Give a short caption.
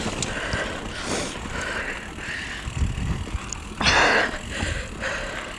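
Mountain bike ridden down a dirt trail: tyres running over dirt and rock, with the chain and frame rattling.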